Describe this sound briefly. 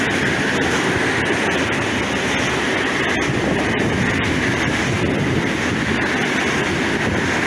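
Long freight train of open wagons rolling past on the rails, the wheels making a steady rumble that holds level as the wagons go by.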